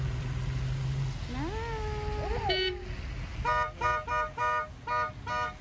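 Cars passing slowly on a wet road with engine and tyre noise, then a car horn honking in a quick row of short, even beeps, about three a second, through the last three seconds.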